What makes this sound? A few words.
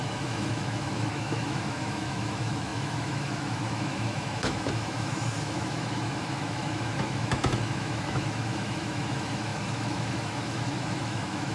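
frying pan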